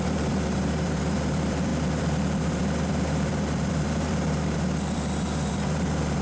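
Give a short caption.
Ditch Witch 1220 horizontal directional drill's engine running at a steady speed.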